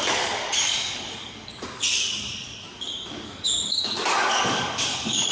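Squash rally: the ball cracks off rackets and the court walls every second or so, each hit echoing in the court, with short high squeaks of court shoes on the wooden floor.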